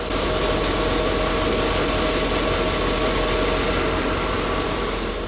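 Mercedes-Benz 380SL's 3.8-litre V8 on Bosch K-Jetronic (CIS) fuel injection idling smoothly and evenly, with a faint steady whine over the running. It cuts off suddenly just before the end.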